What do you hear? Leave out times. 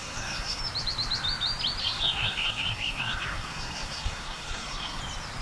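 Willow warbler singing.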